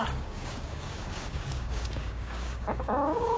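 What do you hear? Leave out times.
Hens clucking in a series of separate calls, some short and some drawn out.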